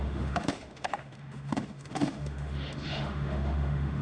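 Rattan swords striking shields and armour in a quick series of sharp knocks, about six blows in the first two and a half seconds.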